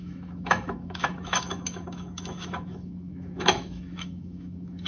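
Irregular metal clicks and clinks of a threaded axle-seal installer tool being loosened and pulled out of a Jeep TJ front axle's differential housing, after it has driven a new axle seal home. The loudest clink comes a little over three and a half seconds in, over a steady low hum.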